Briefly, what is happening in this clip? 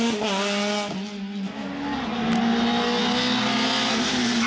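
Rally cars driven flat out on a tarmac special stage, passing one after another, their engines revving hard. The pitch climbs and drops sharply again and again as the drivers change gear, brake and accelerate.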